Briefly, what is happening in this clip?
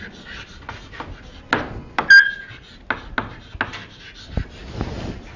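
Chalk writing on a chalkboard: irregular taps and scratchy strokes as letters are written.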